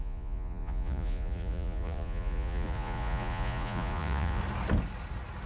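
Steady low hum inside the cab of a 2018 Ford F-350, then the truck's door shutting with one sharp slam about five seconds in, after which the background is quieter.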